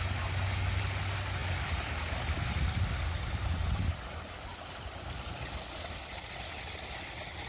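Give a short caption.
Small rock waterfall splashing steadily into a garden pond, an even rushing hiss, over a low rumble.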